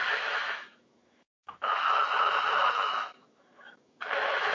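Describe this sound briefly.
A man breathing deeply and forcefully through a wide-open mouth in a postural breathing exercise.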